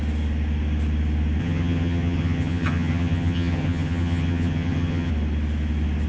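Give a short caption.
Steady low mechanical hum, like a motor running in the background, unchanging throughout.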